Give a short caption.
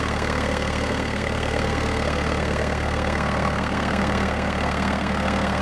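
Turbocharged diesel engine of a Bobcat S160 skid-steer loader idling steadily, heard up close in the open engine bay.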